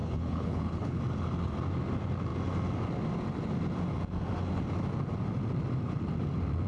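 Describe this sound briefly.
Motorcycle engine running steadily at cruising speed, heard from the rider's own bike, with wind rushing over the camera microphone.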